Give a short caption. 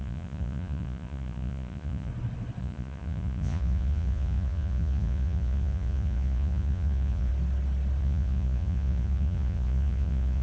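A steady low engine-like rumble.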